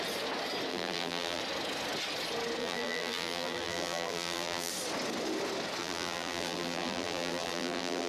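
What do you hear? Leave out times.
Passenger coaches rolling past close by: steady loud rumble and rattle of steel wheels on the rails, with faint brief wheel squeals.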